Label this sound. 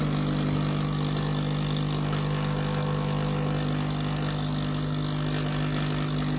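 coffee machine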